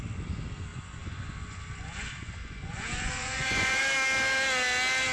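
Polaris IQR 600 snowmobile's two-stroke engine, faint at first, then revving up about three seconds in and running loud at high revs as the sled comes close.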